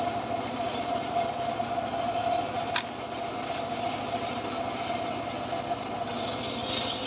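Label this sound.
circular saw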